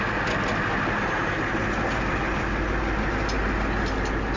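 Steady engine and road noise heard from inside a moving vehicle's cab, with a low rumble that grows stronger about two seconds in.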